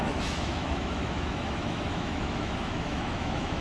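Steady running noise of a Long Island Rail Road M9 electric train standing at the platform, its onboard equipment and ventilation running, with a short hiss of air about half a second in.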